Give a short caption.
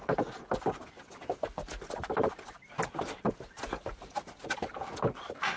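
Oak boards being handled, turned over and laid down on a table: irregular wooden knocks and clatter, some sharp and loud, others faint.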